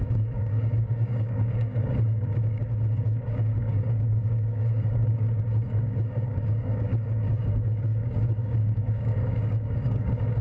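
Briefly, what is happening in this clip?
Steady, loud, dull rumble of a bicycle ride picked up by a handlebar-mounted GoPro Hero 2: road and handlebar vibration with wind on the camera, and city traffic under it.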